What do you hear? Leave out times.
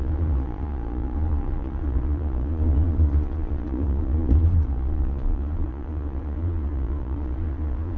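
Road and engine noise heard inside a car's cabin while driving at highway speed: a steady low rumble of tyres on the pavement.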